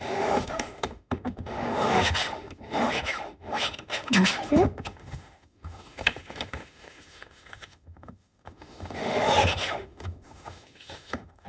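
Fiskars sliding-blade paper trimmer cutting card: the blade carriage is drawn along its rail in several strokes about a second each, with the card shifted on the trimmer bed and a few small clicks between strokes.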